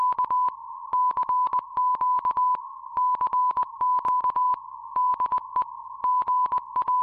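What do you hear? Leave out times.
Morse code beeps.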